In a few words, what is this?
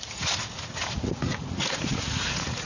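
water spray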